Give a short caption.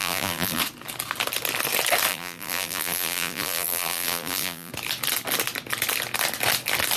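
Foil blind-bag wrapper crinkling and tearing as it is pulled open by hand: a dense, irregular run of crackles.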